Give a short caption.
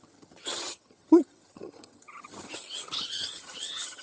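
Dry brush rustling in short bursts.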